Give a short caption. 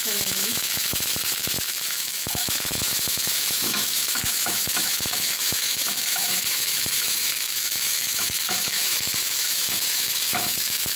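Celery and carrot strips stir-frying in hot oil in a nonstick frying pan: a steady sizzle with frequent clicks and scrapes of a wooden spatula against the pan as the vegetables are tossed.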